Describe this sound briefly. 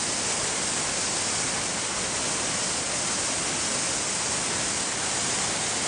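Steady, loud rush of the Chutes Sainte-Ursule waterfalls on the Maskinongé River: a continuous hiss-heavy roar of falling water with no change in level.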